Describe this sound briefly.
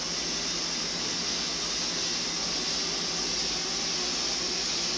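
Loud, steady machinery noise with a constant hum, from the equipment of a pipeline welding station.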